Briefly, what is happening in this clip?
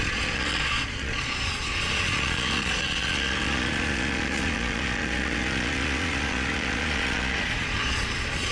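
ATV (quad bike) engine running under way, its note rising and falling as the throttle is opened and eased off, with several brief lifts off the throttle.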